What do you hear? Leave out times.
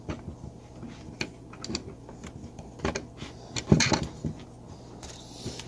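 Light clicks and rubbing as fingers work a rubber toothed timing belt onto an aluminium pulley on a metal bracket.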